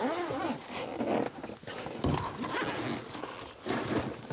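Rustling and handling of gear in a pickup truck's bed as a hunter gets his bow out, with one sharp click about two seconds in.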